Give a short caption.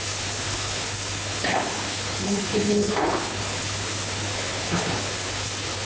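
Chopped onion sizzling in oil in a steel frying pan over a gas burner, with a handful of short knocks as the pan is shifted on the metal grate.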